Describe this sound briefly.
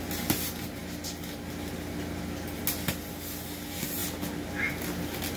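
Packing tape being peeled and ripped off a styrofoam shipping cooler in several short rips and clicks, over a steady low hum in the background.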